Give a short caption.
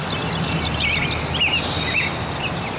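Several birds chirping and singing in quick short notes over a steady low background rumble.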